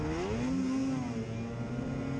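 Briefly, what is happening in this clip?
Snowmobile engine idling steadily.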